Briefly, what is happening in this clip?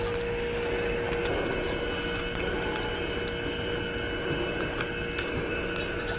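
A goat licking a salt wheel held in a hand, giving soft, scattered wet tongue clicks, over a steady electrical hum.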